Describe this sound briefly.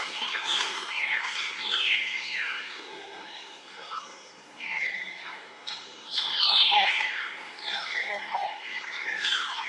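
Birds calling.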